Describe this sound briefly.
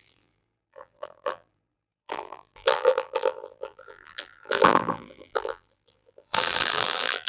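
Hand tools clicking and clattering against the engine as its linkage and shroud are worked loose.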